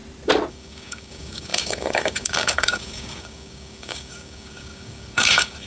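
Small plastic tub of store-bought slime being handled and opened: a few small clicks and rattles, then one sharp, loud snap about five seconds in as the lid comes off.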